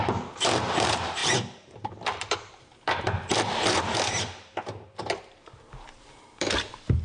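Cordless power driver running in two short bursts on the engine-mount bolts of a Sea-Doo 787 while a shim plate is fitted under the mount, followed by a few sharp metal knocks and clunks near the end.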